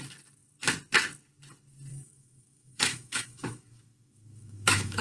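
A tarot deck being shuffled by hand: about eight short, crisp card flicks and slaps with pauses between them.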